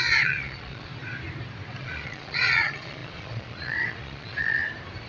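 Crows cawing: two harsh caws, one just after the start and one about two and a half seconds in, followed by three shorter, clearer bird calls near the end, over a faint, steady low rumble.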